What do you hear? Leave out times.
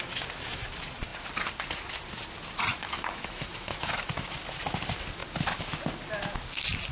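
Hoofbeats of a ridden pony moving around a wet sand arena: soft, irregular thuds.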